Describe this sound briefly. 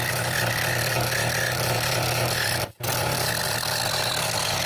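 Scroll saw running with a steady motor hum, its fine blade cutting through stacked thin walnut sheets.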